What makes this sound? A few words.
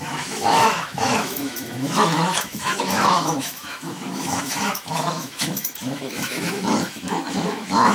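dog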